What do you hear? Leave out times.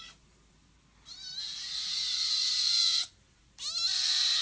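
Black kitten meowing.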